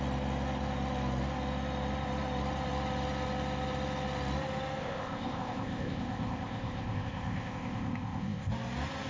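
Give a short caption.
Shantui crawler bulldozer's diesel engine running steadily while it pushes dirt.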